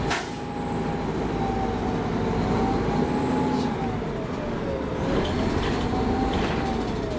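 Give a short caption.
Inside a 1994 TMC RTS transit bus under way: its Detroit Diesel Series 50 engine and Allison VR-731 transmission running over a steady road rumble.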